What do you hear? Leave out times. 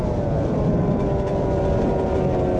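Honda CR85 two-stroke dirt bike engine heard from on board while riding.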